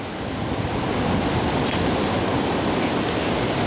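Steady outdoor background noise, a low rushing haze, with a few faint ticks about two seconds in and near the end.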